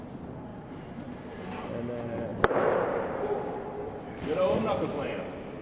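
A single sharp slam about two and a half seconds in: an arm-wrestler's hand being pinned down onto the arm-wrestling table, ending the match. Low voices are heard around it.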